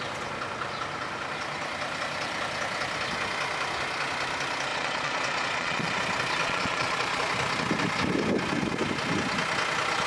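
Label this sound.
truck engine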